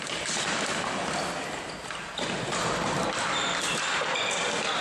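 Sounds of ball hockey play: sticks and the ball knocking and thudding on the floor and boards, with a sharp knock about two and a half seconds in.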